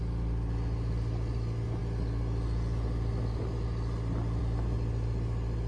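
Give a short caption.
A steady low rumble.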